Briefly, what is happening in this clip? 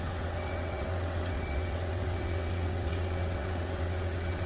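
Colmar SL160D railcar mover's Volvo diesel engine running as it pulls a string of rail wagons, with its warning beeper sounding in repeated short beeps.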